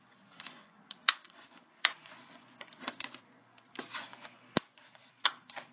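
Plastic clips of an Asus X55VD laptop's screen bezel snapping into place as it is pressed around the lid: about seven sharp, irregular clicks, with softer plastic handling rustles between them.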